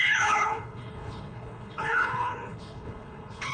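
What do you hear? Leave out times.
A mother cat meowing over and over to call her kittens.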